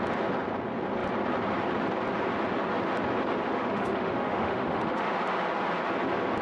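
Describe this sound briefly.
Wind rushing over the microphone of a hang glider in flight.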